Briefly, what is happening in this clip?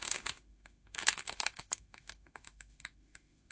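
Clear plastic packaging of a silicone mould crinkling and rustling in gloved hands, in a few short bursts with scattered clicks.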